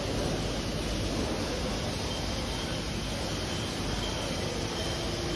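Steady machinery noise of a brewery bottling line running, with a rotary bottle filler at work, and a faint steady high tone over the rushing hum.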